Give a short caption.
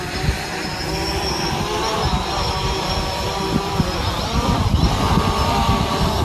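Quadcopter drone hovering close by, its propellers a steady whine in several pitches that waver slightly as it moves, over gusty wind on the microphone.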